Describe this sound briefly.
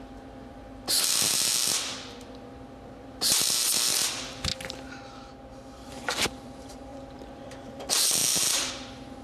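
Wire-feed welder laying a series of short tack and stitch welds on the sheet-steel floor patch panel of a 1961 VW Bus.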